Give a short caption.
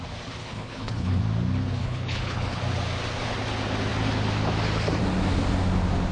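Toyota 80 series LandCruiser driving on a dirt track: the engine's drone rises and falls several times as it changes speed, over a steady rush of tyre and road noise.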